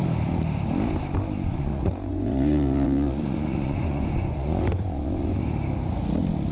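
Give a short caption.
Motocross bike engine under race throttle.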